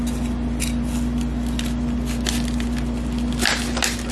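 Kitchen knife cutting through the roots and rhizome of a bird's nest snake plant (Sansevieria): faint scraping and crunching, then two sharp snaps near the end. A steady low hum runs underneath.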